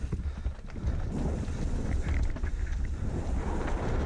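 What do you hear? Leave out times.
Wind buffeting a helmet-mounted camera's microphone as a mountain bike descends a dirt singletrack at speed, with a constant low rumble from the tyres on the ground and scattered clatters from the bike over roots and bumps.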